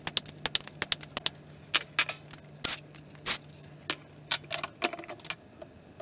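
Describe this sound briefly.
Metal hand tools clicking and clinking.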